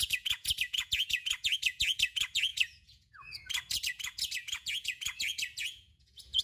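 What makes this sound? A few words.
starling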